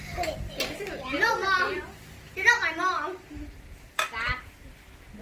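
Children's voices: three short, high-pitched, wordless exclamations. A couple of sharp clicks of a spatula against a steel mixing bowl come near the start.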